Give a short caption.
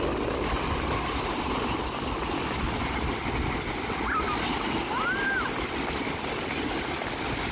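Sea surf breaking and washing up the shore, a continuous rush of waves with low wind rumble on the microphone.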